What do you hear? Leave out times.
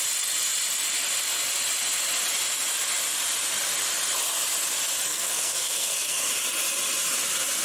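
Steam locomotive W934 blowing off steam with a steady, loud hiss, steam venting from around its cylinders.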